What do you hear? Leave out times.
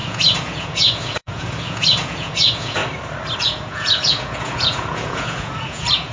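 Sparrows chirping.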